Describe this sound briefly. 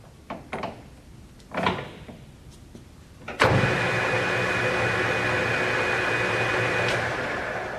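Harrison M300 engine lathe with a geared headstock. The spindle coasts down to a stop, there are a few clicks and clunks from the controls.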